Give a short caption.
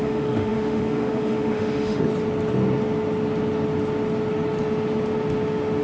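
Steady electrical machine hum with a constant mid-pitched tone, from running equipment.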